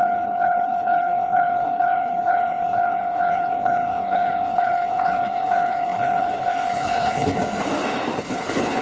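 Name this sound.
level crossing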